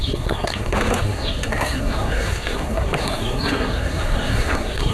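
A bird's short high chirp, falling in pitch each time, repeated about three times a second, behind sharp clicks and knocks of a glass being set down and of hands eating rice and noodles from a paper wrapping, the loudest knock about a second in.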